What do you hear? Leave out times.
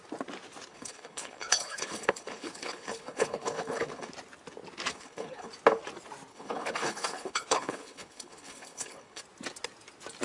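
Metal tools knocking and clinking on metal in repair work on a rail joint.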